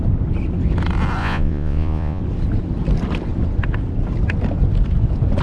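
Wind buffeting the microphone over a steady low rumble of water around a jet ski. There is a short rushing burst about half a second in, and near the end a hooked snapper thrashes and splashes at the surface beside the ski.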